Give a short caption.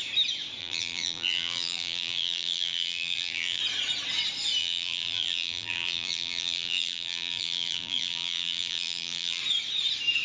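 Many caged birds chirping and calling together in an aviary: a dense, continuous chorus of short high chirps from numerous small birds.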